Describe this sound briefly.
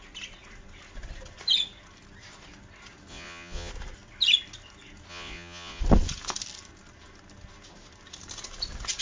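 Budgerigars giving short, scattered chirps and fluttering their wings as they jostle.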